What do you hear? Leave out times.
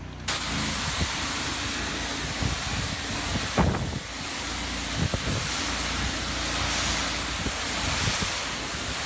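High-flow pressure washer (3500 PSI at 8 GPM) blasting a water jet onto concrete with a loud, steady hiss, over the constant hum of its twin-cylinder Honda GX690 engine.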